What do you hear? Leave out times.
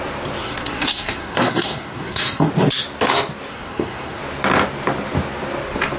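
Scattered sharp clicks and clatter of hand tools: a ratcheting PEX pipe cutter snapping through a PEX water supply line, and metal tools knocked against a vinyl tile floor. The clicks come in clusters.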